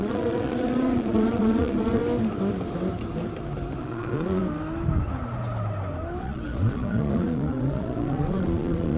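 Car engine sound of more than one car, revving up and down in overlapping rising and falling notes, with tire squeal over it.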